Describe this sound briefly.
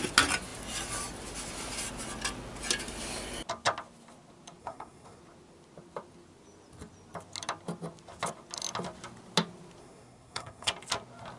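Small ring spanner being worked on a rusty nut on a motorcycle: scattered light metallic clicks and ticks as the spanner is fitted, turned and repositioned.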